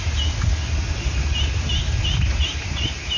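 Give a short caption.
Young ducks peeping: two quick runs of short, high peeps, five or six in each, over a low steady rumble.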